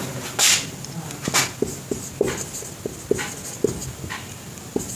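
Marker writing on a whiteboard: a string of short squeaks as the letters are drawn. A single short, sharp noise about half a second in is the loudest moment.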